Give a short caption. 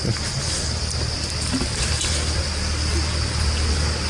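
Insects droning steadily in one high, even note over a low background rumble, with a few faint ticks.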